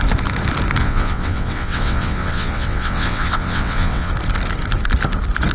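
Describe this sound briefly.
Fischer classic cross-country skis hissing and scraping as they glide along tracks in snow, with scattered clicks from pole plants, over a steady low rumble of wind on the microphone.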